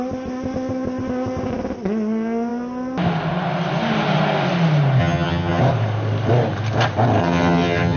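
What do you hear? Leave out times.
Rally cars driven hard on a tarmac stage, several in turn: engines revving high, pitch climbing through the gears and dropping on lifts and downshifts, with some tyre squeal and skidding in the corners.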